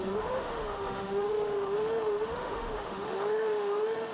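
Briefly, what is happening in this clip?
Segway's electric drive whining as it rolls along.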